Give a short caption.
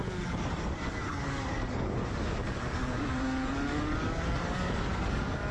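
Rotax Max 125 cc single-cylinder two-stroke kart engine at full race revs, its pitch climbing and dropping again and again as the kart accelerates and backs off around the track.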